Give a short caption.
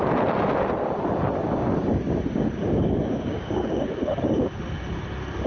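A vehicle's engine running steadily while driving along a road.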